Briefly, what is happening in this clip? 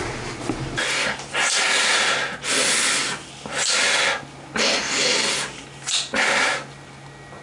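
Scissors cutting through long hair at close range: a run of irregular crunching snips, some ending in a sharp click of the blades closing, with short pauses between them.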